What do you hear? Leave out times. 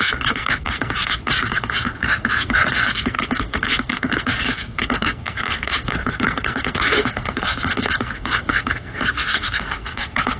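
Fingernails tapping and scratching rapidly on a small printed cardboard shaving box, a dense run of quick, uneven clicks.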